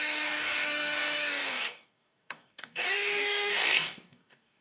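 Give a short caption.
Cordless drill-driver with a socket running in the clutch spring bolts on a Yamaha YBR 125 clutch pressure plate.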